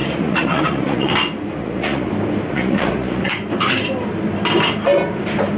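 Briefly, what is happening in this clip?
Restaurant kitchen during service: irregular clatter and clinking of pans, plates and utensils over a steady low hum.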